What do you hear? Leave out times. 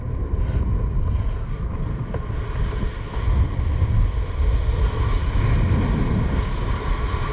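Wind rushing over the camera's microphone during a parachute descent under an open canopy: a steady rush with a faint, even whistle.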